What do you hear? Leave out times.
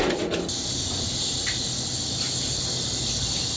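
Tongs and plates giving a few light clicks and knocks.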